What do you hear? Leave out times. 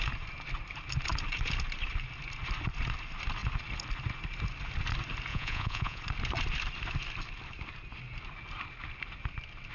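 Mountain bike ridden fast down a dirt singletrack: a steady rumble of wind on the camera microphone and tyres on dirt.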